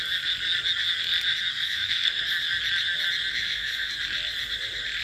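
A dense chorus of many frogs calling after rain: a steady, high-pitched mass of fast-pulsed calls.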